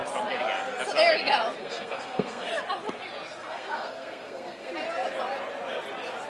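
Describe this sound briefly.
Indistinct chatter of many people talking among themselves at once in a large room.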